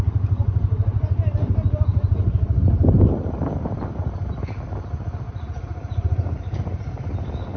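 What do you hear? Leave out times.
Engine rumble and road noise from a moving motorbike.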